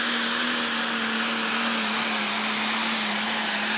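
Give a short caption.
Turbocharged diesel engine of a Pro Stock pulling tractor running flat out under full load during a pull. It holds a steady high pitch over a dense hiss.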